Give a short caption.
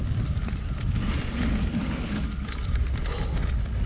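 Mountain bike riding fast down a leaf-covered dirt trail: wind buffeting the microphone, tyres rolling over dry leaves and dirt, and the bike rattling and knocking sharply over bumps and roots many times.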